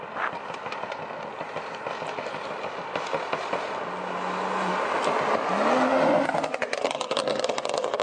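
Tuned BMW 340i's turbocharged straight-six (B58) approaching at speed, growing louder to a peak about two-thirds in. It then breaks into a rapid run of exhaust crackles and pops as the car lifts off past the camera.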